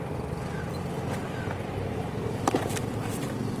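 A baseball popping into a catcher's mitt, two sharp snaps close together about two and three-quarter seconds in, over the steady low hum of a small groundskeeping tractor's engine.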